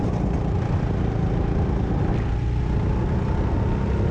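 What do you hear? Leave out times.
Onboard sound of a Sodi RT8 rental go-kart's single-cylinder four-stroke engine running hard, its pitch rising and falling with throttle through the corners, over a steady rushing noise.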